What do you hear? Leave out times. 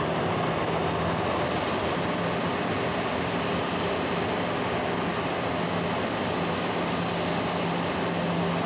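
Boeing 737-800's CFM56-7B turbofan engines running at taxi power.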